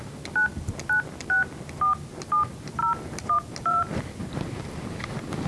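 Telephone keypad being dialed: a string of about nine short touch-tone beeps, each a pair of tones, about two a second, stopping about four seconds in.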